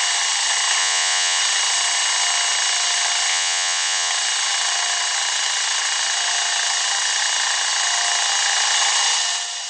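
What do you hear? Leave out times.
Harrison M400 lathe boring out a thick flame-cut steel plate with a boring bar: the spindle turning and the tool cutting steadily, with a steady high-pitched whine over the machine noise.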